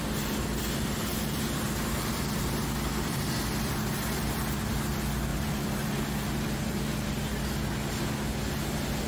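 Automatic car wash tunnel equipment running: a steady rush of air or water over a constant low machine hum.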